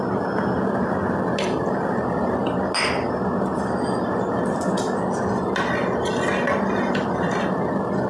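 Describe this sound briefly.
Occasional light clicks and clinks of bowls and dishes being handled and set down on a table.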